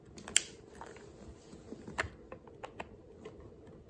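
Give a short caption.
Hard plastic CGC grading case cracking and snapping as a flathead screwdriver pries its seam apart.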